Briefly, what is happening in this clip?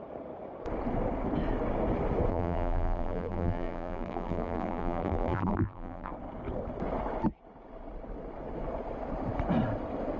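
Stream and waterfall water rushing steadily and loudly, with a few short knocks and scrapes close to the microphone. The rush breaks off abruptly and resumes several times.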